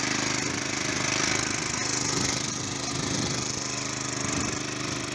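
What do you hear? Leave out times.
Small engine of a VARI walk-behind tractor running under load as it pulls a fork potato digger through damp, heavy soil.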